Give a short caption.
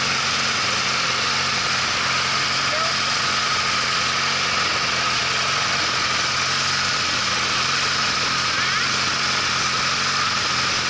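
Riding lawn mower's engine running at a steady speed as the mower drives along, an even drone that does not change.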